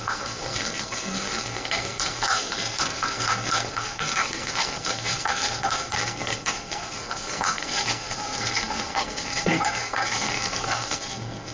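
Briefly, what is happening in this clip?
Wooden stir stick scraping and tapping against the inside of a thin plastic cup as mixed two-part resin is scraped out onto a photo canvas.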